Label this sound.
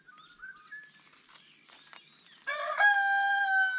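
rooster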